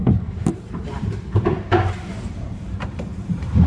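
Irregular knocks and bumps on the hard plastic body of a coin-operated kiddie swing boat ride as a child climbs back aboard, with a heavier thump near the end.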